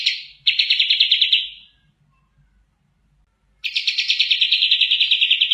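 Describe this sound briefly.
Kapas tembak (olive-winged bulbul) singing its rapid, even trill.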